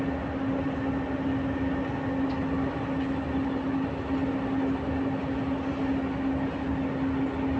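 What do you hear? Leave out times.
Steady drone of heavy cement-plant machinery, with a constant low hum.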